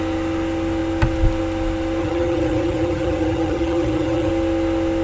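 Steady electrical hum with a few faint computer-mouse clicks as a list is scrolled and an item is selected.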